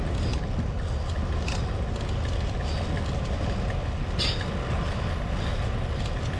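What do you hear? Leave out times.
Steady wind and road rumble on the microphone of a road bicycle being ridden.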